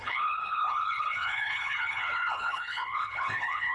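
Several women shrieking and squealing together in high, held, overlapping cries for about three seconds, with a short knock near the end.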